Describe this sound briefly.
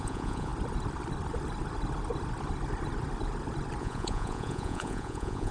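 Steady low rumbling background noise.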